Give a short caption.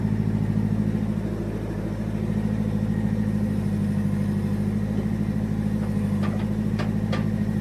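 JCB backhoe loader's diesel engine running steadily, heard from the operator's cab as the backhoe arm is worked.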